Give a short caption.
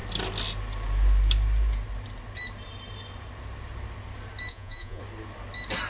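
Steady low electrical hum from the vacuum laminating machine and its pump.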